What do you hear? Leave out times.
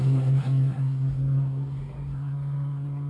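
Car engine running with a steady low drone, heard from inside a race car's cabin.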